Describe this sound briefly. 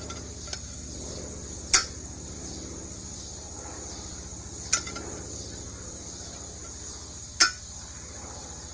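Pliers clinking against a metal outboard propeller blade while the blade's bent tip is worked straight by hand.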